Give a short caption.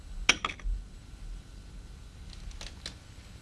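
Porcelain spoon and chopsticks clinking against ceramic bowls and plates. The clinks are sharp and scattered, about nine in all, some in quick pairs.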